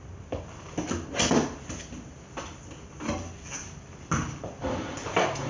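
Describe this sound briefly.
Hard plastic knocks and clicks as a Bosch BGS21X320 bagless canister vacuum cleaner is set down and its hose and wand are handled.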